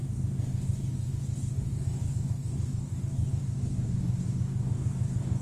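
Steady low rumble of a car driving, engine and road noise together, holding an even level throughout.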